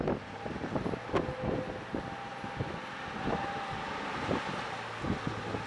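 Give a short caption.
Pickup truck's engine pulling steadily under load as it drives through deep mud, with many irregular knocks.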